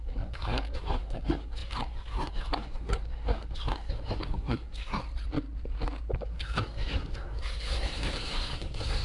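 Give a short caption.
Packed shaved ice being bitten and chewed: a dense, continuous run of crisp crunches and crackles.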